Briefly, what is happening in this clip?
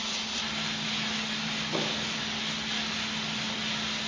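Giesen drum coffee roaster running, with a steady hum and hiss from its drum drive and air system. Green coffee beans tumble in the rotating drum early in the roast.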